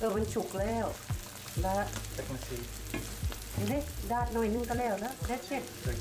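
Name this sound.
frying food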